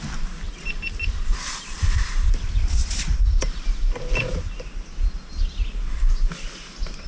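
Open-air ambience on a fishing boat: an uneven low rumble, a few light clicks and knocks, and a few faint high chirps like a small bird about a second in.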